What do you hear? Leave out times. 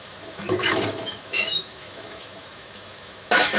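Strips of nimki dough deep-frying in hot oil with a steady sizzle, while a perforated metal slotted spoon scrapes and clinks against the pan as they are turned, several times.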